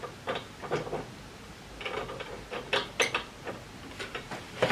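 Gearing of a wooden reproduction Antikythera mechanism clicking as its side knob is turned by hand, in short irregular clicks with the loudest near the end.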